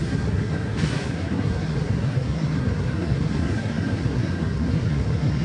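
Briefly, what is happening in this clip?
Freight train of double-stack container cars rolling past, a steady rumble of steel wheels on rail with a few sharp clanks.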